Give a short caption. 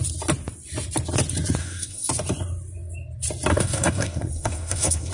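Socket wrench on an extension bar clicking in quick, irregular runs of ratchet clicks as a bolt in the lower dash panel is undone, over a low steady hum.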